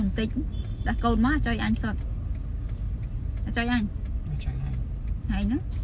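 A woman's voice in short phrases, over the steady low rumble inside a car.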